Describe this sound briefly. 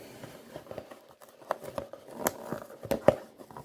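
Paper, card and cellophane-wrapped packaging handled by hand: irregular rustling and crinkling, with scattered taps and knocks as items are picked up and set down on a table.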